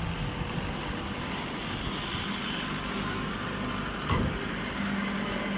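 Hydraulic alfalfa baler running with a steady mechanical hum. There is a single knock about three and a half seconds in, and a steadier low hum sets in just after.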